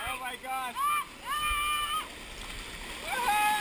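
High-pitched excited yells from people riding inner tubes into rushing water: a quick string of short cries, then two long held whoops, over the rush and splash of the river.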